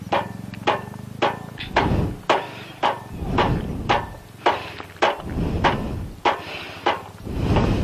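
Repeated sharp knocks, roughly two a second, from hammering at the rear wheel of a Royal Enfield motorcycle. A low engine hum stops about one and a half seconds in.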